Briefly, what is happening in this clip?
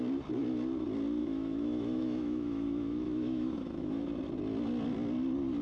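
Enduro dirt bike engine running hard as the bike climbs an uphill dirt trail.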